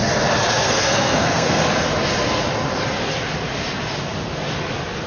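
Twin Allison T56 turboprop engines of a C-2 Greyhound running as it taxis: a loud, steady engine noise with a faint even hum through it, slowly growing quieter from about halfway through.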